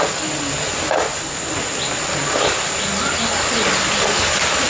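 Leafy greens sizzling in a pan over a wood fire as they are stirred with a wooden spatula, which knocks against the pan about four times, loudest about a second in.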